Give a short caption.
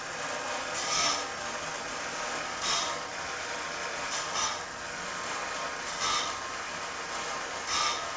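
Automatic band saw sharpener and setter running on a sawmill band blade.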